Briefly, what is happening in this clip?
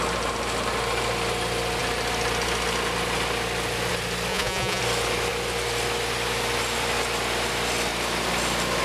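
Small Onan Performer 16XSL engine on a weigh wagon, running steadily at a constant speed.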